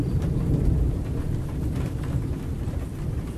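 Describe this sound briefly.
Heavy rain falling steadily.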